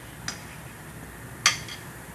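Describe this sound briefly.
Scattered light clicks and taps of a glazed ceramic bowl being tipped and scraped out by hand over a cooking pot.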